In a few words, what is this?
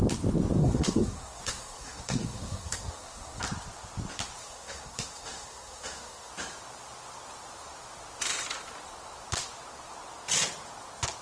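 wind, basketball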